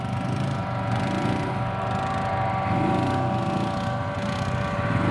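Quad bike (ATV) engine running as it is ridden over a sandy track, its note rising and falling with the throttle, with a steady high whine over it.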